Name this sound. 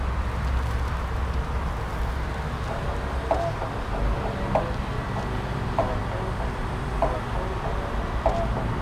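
background noise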